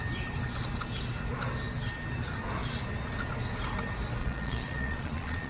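A small bird chirping over and over, short falling chirps about twice a second, over a steady low background rumble.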